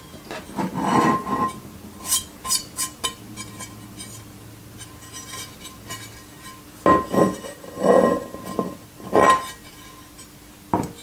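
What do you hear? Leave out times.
A bare, sandblasted cast iron pan and its lid being handled on a table: metal clinks and knocks, some with a short ring, and several long rubbing and scraping sounds of iron against the table and against each other.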